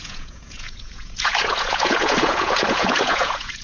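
Splashing and sloshing in shallow muddy water, starting about one and a half seconds in and lasting about two seconds before dying away.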